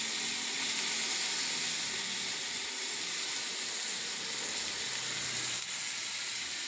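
Water just poured into a hot steel wok, hissing and boiling off in a steady rush of steam around fried chicken and aromatics. Two or three light clicks come near the end.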